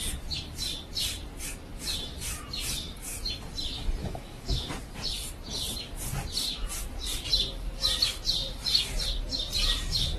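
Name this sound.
bird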